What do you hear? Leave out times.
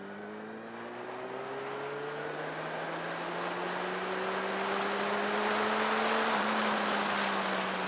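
Motorcycle engine accelerating.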